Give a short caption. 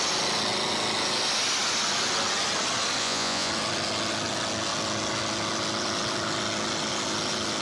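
Wooden pompong motorboat's inboard engine running hard and steadily, heard from on board over the rush of spray and wake off the hull at speed.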